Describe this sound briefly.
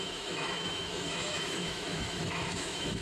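Steam locomotive Mason County Logging No. 7 moving slowly past, with slow, irregular exhaust chuffs and hiss over a low rumble. A thin steady high tone sounds throughout.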